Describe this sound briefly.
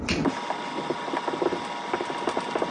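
Dry-erase marker writing a line of symbols on a whiteboard: a run of faint, quick taps and scratches.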